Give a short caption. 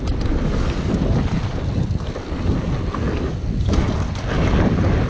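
Wind buffeting the microphone of a mountain bike's point-of-view camera on a fast descent, over the rumble of tyres on dry dirt and rock singletrack. Frequent sharp clatters and knocks run through it as the bike rattles over bumps.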